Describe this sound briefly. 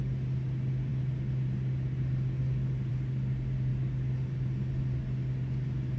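Boeing 787-10's GEnx turbofan engines running at taxi power, heard inside the cabin as a steady low drone and hum.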